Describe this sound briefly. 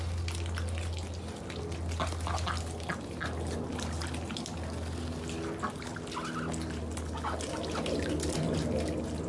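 Rainwater dripping and tapping in scattered irregular drops over a steady low rumble.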